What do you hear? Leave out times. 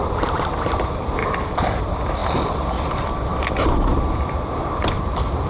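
Rustling handling noise from a body-worn camera.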